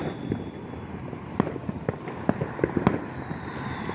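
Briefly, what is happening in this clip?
Aerial fireworks going off: scattered bangs and pops.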